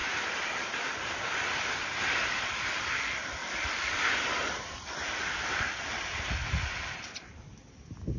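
Garden hose spray nozzle showering water onto a potted philodendron's leaves: a steady hiss of spray that cuts off suddenly a couple of seconds before the end, followed by a few low rumbles.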